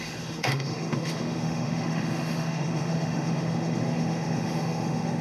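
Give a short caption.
LG no-frost refrigerator running with a steady low hum while it cools.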